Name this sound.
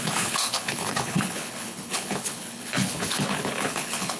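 toy blaster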